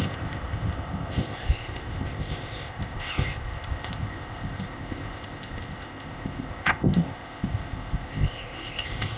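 Fishing reel being wound in under load against a hooked fish, its gears clicking and rattling in short bursts, over a steady low rumble. A brief sharp squeak comes about six and a half seconds in.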